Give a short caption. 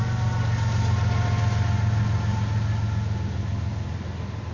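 BNSF freight train passing.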